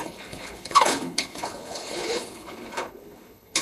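A metal spoon stirring raw, masala-coated chicken pieces in an aluminium pressure cooker, scraping and knocking against the pot, with one short loud sound about a second in.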